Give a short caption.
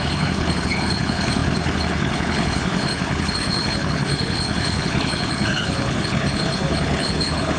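John Deere BO Lindeman crawler's two-cylinder gasoline engine running steadily under load as it tows a weight-transfer sled, along with the clatter of its steel tracks.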